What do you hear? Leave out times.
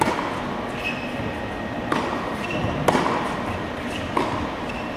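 Tennis ball struck back and forth with racquets in a baseline practice rally.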